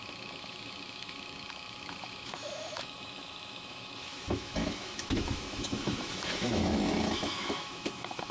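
Handling and movement noise close to the microphone: small clicks, a sharp click about five seconds in, and a scraping rustle lasting about a second near eight seconds.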